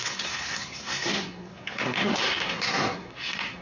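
A thin plastic bag crinkles as it is handled, followed by several irregular rustles and knocks of hard plastic toy-track pieces being picked up.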